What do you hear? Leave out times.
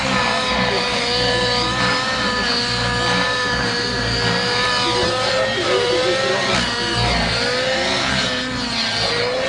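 Radio-controlled model helicopter's small engine running at high revs, a steady high whine that wavers slightly in pitch as the model manoeuvres.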